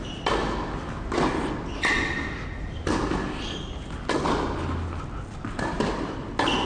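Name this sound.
tennis ball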